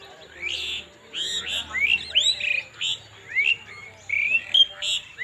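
Birds chirping: a rapid run of short calls, each a quick upward sweep or arched note, coming two or three times a second from about half a second in.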